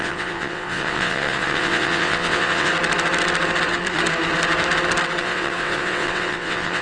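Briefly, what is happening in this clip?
RC model powerboat's motor running at speed, heard close up from a camera on the hull, a steady drone with water rushing past.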